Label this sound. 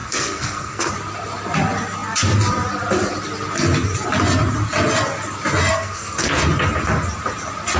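metal clanking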